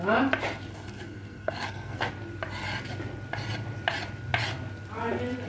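A metal spoon scraping chopped onions, tomatoes and green chilies off a wooden chopping board into a wok of frying chicken: a run of short sharp scrapes and knocks, with sizzling from the pan underneath.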